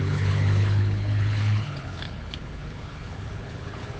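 A steady low motor hum that cuts off about two seconds in, followed by a couple of light metallic clicks from a socket wrench on a spark plug.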